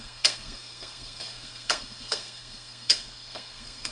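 Shrimp sizzling in a steel wok while a metal ladle stirs them, clinking sharply against the pan about every second or so, three knocks louder than the rest.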